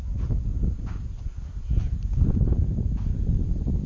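Low rumble of wind buffeting the camera microphone, rising and falling unevenly, with a few soft knocks.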